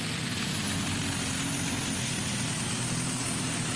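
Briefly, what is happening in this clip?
Turbocharged diesel engines of super stock pulling tractors: the first runs at a steady, high speed.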